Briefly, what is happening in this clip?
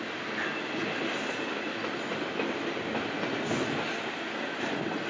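Double-stack intermodal freight train's container-laden well cars rolling past: a steady rumble of steel wheels on rail, broken by irregular clicks and clacks of wheels over rail joints.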